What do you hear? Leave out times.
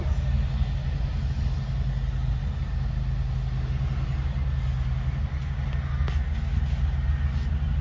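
Steady low outdoor rumble, like distant traffic or wind on the microphone.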